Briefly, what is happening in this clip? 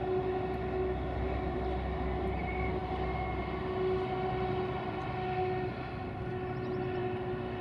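Train horn held on one long steady note over the low rumble of a moving train.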